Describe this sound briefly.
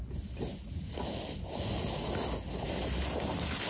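Dry grass and reed stalks rustling and crunching in uneven bursts as someone steps through and moves them, with a couple of dull thuds.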